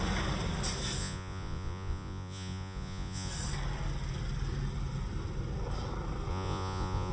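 Hino 500 diesel trucks rumbling past at low speed. Three short air-brake hisses are heard: about half a second in, again a few seconds later, and the loudest near the end.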